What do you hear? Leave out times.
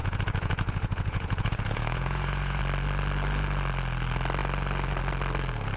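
Go-kart's 10 hp snow blower engine, a small single-cylinder four-stroke, running under way, its speed rising and falling several times as the throttle is opened and eased off.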